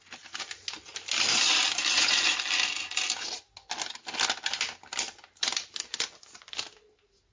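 Plastic LEGO polybag rustling as it is opened, then small LEGO pieces tipped out onto a hard table: a dense clatter for about two seconds, followed by scattered single clicks as the last pieces are shaken out, stopping about seven seconds in.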